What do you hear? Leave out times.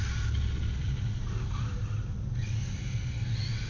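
ZD Racing 1/8 short-course RC truck with a brushless motor on a 4S pack, driving and sliding on textured concrete. The motor whine and tyre scrubbing rise in several surges over a steady low rumble.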